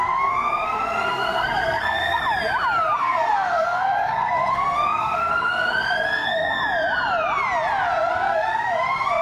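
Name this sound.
siren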